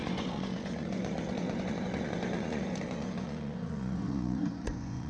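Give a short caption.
Stihl top-handle two-stroke chainsaw cutting through the top of a sycamore trunk.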